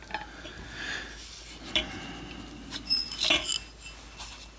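Light clicks and clinks of small metal parts and tools being handled on a workbench, scattered and faint, with a short cluster of sharper clinks a little after halfway.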